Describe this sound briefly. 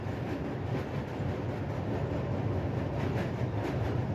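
Passenger train running at speed, heard from inside a coach: a steady loud rumble of wheels on rails with the repeated clickety-clack of wheels over rail joints as it crosses a steel truss river bridge.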